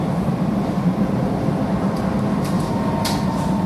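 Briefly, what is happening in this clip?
Cabin noise of a Kawasaki–CRRC Sifang C151C metro train running at speed on its track.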